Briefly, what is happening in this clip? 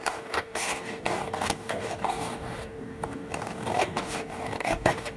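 Sheets of cardstock being handled, lifted and slid against each other: irregular paper rustles and scrapes with light, sharp taps.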